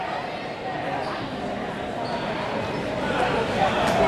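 Indistinct background chatter of spectators and officials in a large hall, steady and at a moderate level.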